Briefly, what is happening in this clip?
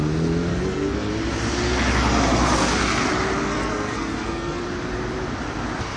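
Motor traffic passing.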